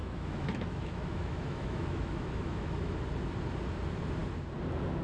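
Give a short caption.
Steady low drone and rumble of running rooftop HVAC machinery.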